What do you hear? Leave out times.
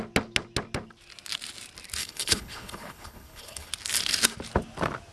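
Large knife chopping on a thick round wooden chopping block, cutting lemongrass and galangal.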